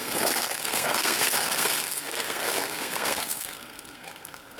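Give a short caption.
Footsteps crunching and rustling through dry leaves, twigs and brush on a forest floor, in irregular bursts with a couple of short pauses.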